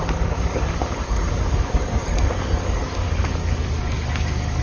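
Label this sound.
car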